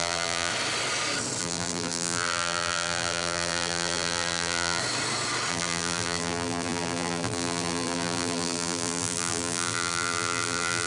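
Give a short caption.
Large vertical belt sander running with a small metal part pressed against its abrasive belt and being ground down, a steady grinding rush over the motor's hum.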